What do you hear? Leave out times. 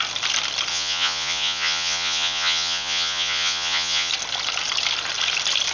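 Battered chicken deep-frying in hot oil in a stainless steel pot: a steady sizzle with dense crackling, slowly growing louder.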